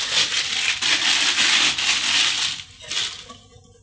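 Small clear plastic bag crinkling as it is handled, stopping about three seconds in.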